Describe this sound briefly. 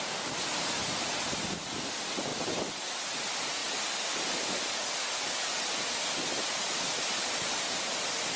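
Uchan-Su mountain waterfall in full spring flow, water falling and cascading over rocks: a steady, even rush.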